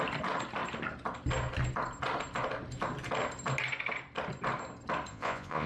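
Dog lapping water in a steady rhythm of about three laps a second, its collar clinking as it drinks.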